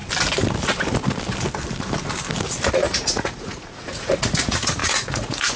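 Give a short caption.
Irregular knocks, clicks and wet rubbing from a car being hand-washed with a soapy wash mitt and bucket.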